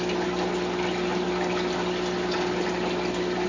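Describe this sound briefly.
Reef aquarium's water circulation: steady trickling, pouring water with a steady low hum underneath.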